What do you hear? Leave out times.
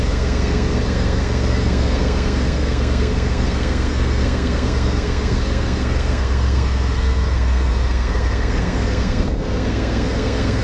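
Honda Africa Twin's 1084 cc parallel-twin engine running under way, heard from the rider's seat over a steady haze of wind and wet-road noise.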